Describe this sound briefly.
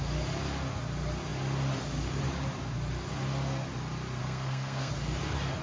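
Honda GX270 single-cylinder engine of a tracked dumper running steadily at an even pitch while its hydraulic tipping bucket is raised and lowered.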